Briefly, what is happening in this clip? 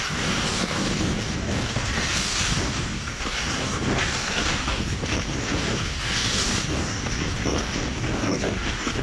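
Wind rushing over the microphone of a camera riding on a mountain bike, with rattles and knocks from the bike going over rough trail.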